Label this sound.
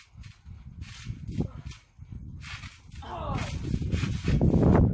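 trampoline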